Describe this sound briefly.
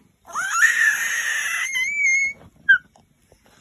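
A kitten meowing.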